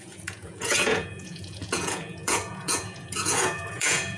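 Metal spoon scraping and clinking against a metal pan while stirring drumstick pods in onion paste: several separate strokes, the loudest about four seconds in.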